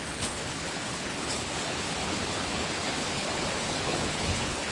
Soundscapes > Nature
Rain storm in West African city
Sounds recorded in my West African flat while a heavy rain storm occurred outside. We can hear the difference between the rain and the heavy shower. You can also hear passing traffic and ambient noise of my flat.
Domestic-sounds, heavy-rain, heavy-rain-shower, passing-Traffic, rain, rain-shower, rainstorm, storm